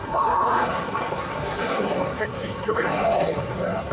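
Dragon boat crew shouting rhythmic calls in unison, about once a second, in time with their paddle strokes.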